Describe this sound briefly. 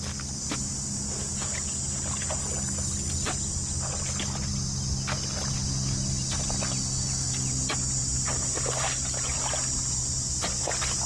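Steady high chirring of insects, with a low hum underneath. Over it come scattered knocks and thuds of a hoe chopping into wet mud and shallow water.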